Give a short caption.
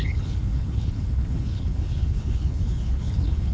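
Outdoor ambience of small birds chirping and calling in short arched notes over a steady low rumble.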